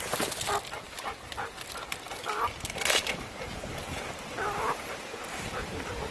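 A brown hen clucking in short, soft calls, a few times. Brief rustles and clicks are mixed in.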